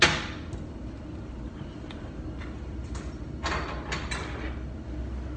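Metal tools being handled: one sharp metallic clank with a short ring near the start, then scattered light clicks and a brief clatter of metal on metal about four seconds in.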